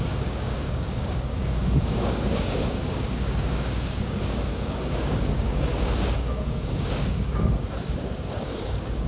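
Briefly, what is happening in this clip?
Sea water rushing and splashing between a pilot boat and the hull of a gas tanker running alongside, with wind gusting on the microphone.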